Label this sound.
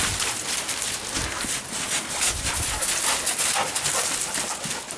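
footsteps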